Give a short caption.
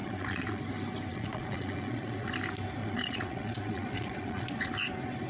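A blue ring-necked parakeet's beak crunching popcorn and clicking against a stainless steel bowl: many small irregular crunches and metallic clinks.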